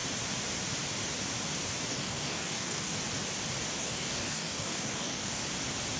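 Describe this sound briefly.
Loud, steady rush of water from Kaparkan Falls' tiered cascades pouring over their limestone terraces.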